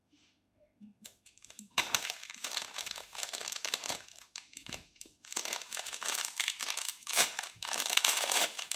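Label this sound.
plastic packaging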